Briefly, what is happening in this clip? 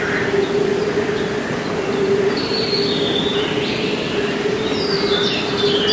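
Wild songbirds singing.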